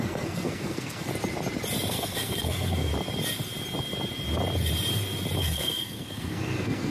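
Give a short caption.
Crankshaft grinding machine running, with metallic clanks and rattles as the crankshaft is turned in its chucks and the hoist chain is handled.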